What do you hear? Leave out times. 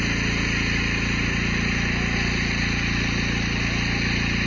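Engine of a paraglider tow winch running at a steady speed, a constant hum with a hiss on top and no change in pitch.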